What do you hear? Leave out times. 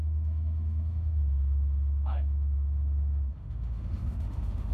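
A 1972 Dodge Charger's engine running loud while cruising, heard from inside the cabin.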